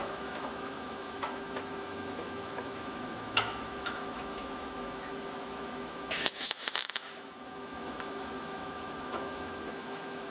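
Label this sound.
MIG welder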